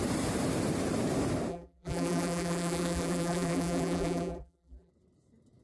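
Hot-air balloon's propane burner firing in two blasts of about two and a half seconds each, with a short break between, then shutting off about four and a half seconds in. It is heating the envelope on the final approach to landing.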